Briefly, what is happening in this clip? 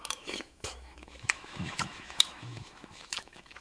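A person chewing a spoonful of soft meatball in tomato sauce close to the microphone, with scattered short mouth clicks and smacks.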